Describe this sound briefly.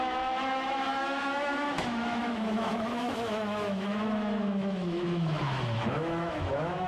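Fiat 131 rally car's four-cylinder engine at high revs as it passes close.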